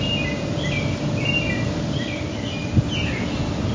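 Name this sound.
animal chirps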